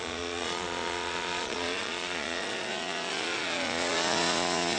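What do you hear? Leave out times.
Several burnout cars in turn, engines revving hard with pitch repeatedly climbing and dropping as the drivers work the throttle, over the hiss of tyres spinning on the pad.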